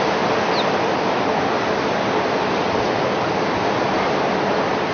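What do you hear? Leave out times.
Steady rush of a fast-flowing river.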